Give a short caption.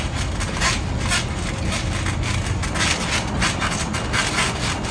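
Trampoline being jumped on by two players.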